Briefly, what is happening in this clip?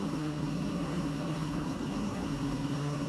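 Handheld hair dryer running steadily, a motor hum with a fan hiss.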